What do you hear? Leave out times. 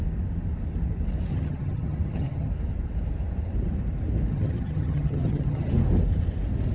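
Steady low rumble of a moving vehicle, with scattered knocks and rattles.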